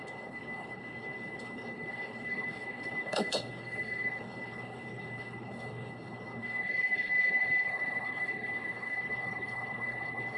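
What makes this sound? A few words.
test tone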